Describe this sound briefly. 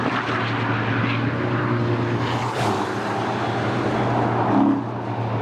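High-performance track cars accelerating hard past at speed, one after another. Their engines rev high and shift up through the gears, with a string of close pass-bys.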